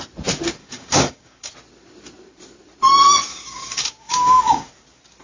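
Someone whistling a steady note twice, about a second long and then half a second, the second dropping in pitch as it ends. Before it, a few light clicks of plastic LEGO pieces being handled.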